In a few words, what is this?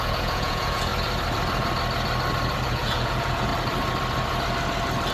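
wheel loader engine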